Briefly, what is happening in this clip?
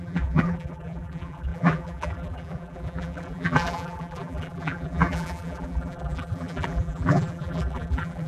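Replica of William Hedley's 1813 Wylam steam locomotive running slowly with its wagons.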